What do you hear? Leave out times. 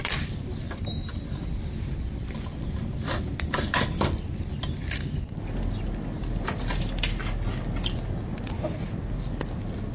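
Hands working food in a plastic bowl: scattered sharp clicks and knocks of handling, a dozen or so spread irregularly, with a few short high bird chirps.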